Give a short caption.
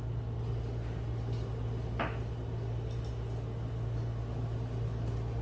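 Steady low hum.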